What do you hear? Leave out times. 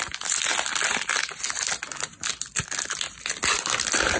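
A foil Magic.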